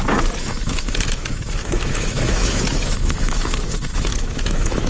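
Electric mountain bike riding over rough dirt singletrack: a steady low rumble with many quick rattles and clicks from the bike clattering over the ground.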